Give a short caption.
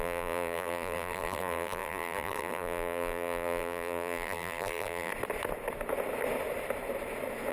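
Wind rushing over the microphone of a road bike rider on a windy descent, with tyre noise on the tarmac and many sharp crackles.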